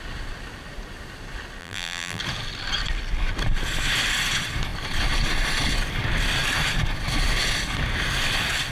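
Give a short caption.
Skis scraping and hissing over packed, choppy snow through a run of turns.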